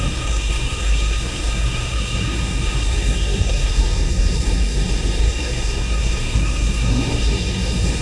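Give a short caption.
A motor running steadily: a low rumble under a steady whine.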